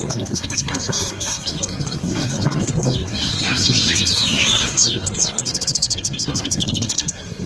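Many small caged songbirds chirping and trilling at once, with a burst of fast rapid-fire trills about five and a half to six and a half seconds in, over a steady low background rumble.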